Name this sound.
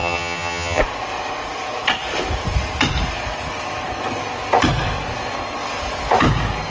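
knocking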